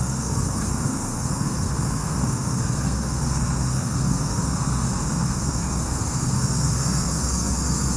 Voie Camillien-Houde, Montréal, QC, Canada - Forest, cicadas and birds
Mont Royal park, Zoom MH-6 and Nw-410 Stereo XY